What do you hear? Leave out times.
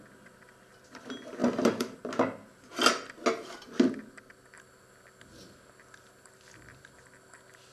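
Kitchen items being handled on a wooden counter.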